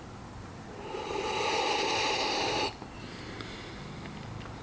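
A person's long breath out through the nose, lasting about two seconds. It starts about a second in and cuts off sharply.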